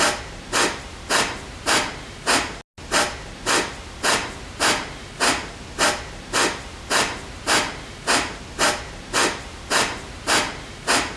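Kapalabhati (breath of fire) breathing: short, forceful exhalations pushed out through the nose in a steady rhythm of nearly two a second, each inhalation quiet in between.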